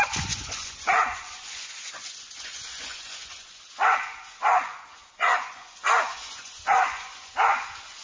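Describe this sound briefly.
A dog barking in play.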